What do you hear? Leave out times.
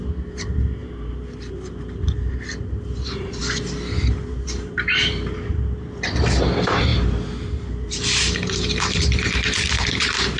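Parts and tools being handled on a workbench during engine reassembly.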